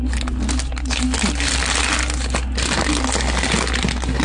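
Paper burger wrapper crinkling and rustling as hands unfold it, a dense run of quick crackles.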